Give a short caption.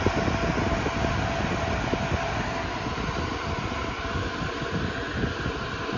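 Cooling fans of a Dell Compellent SCV2020 storage array running with steady fan noise.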